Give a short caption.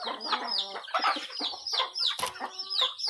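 A flock of chickens feeding: chicks peeping in a rapid, continuous stream of high, falling cheeps over hens' clucking.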